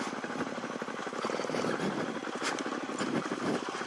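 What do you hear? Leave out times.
Suzuki DR-Z400E single-cylinder four-stroke dirt bike engine running at low revs on a rough downhill trail, with a few knocks from the bike going over bumps.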